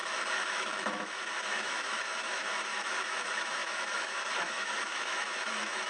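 Ghost box radio sweeping through stations, giving a steady rush of radio static.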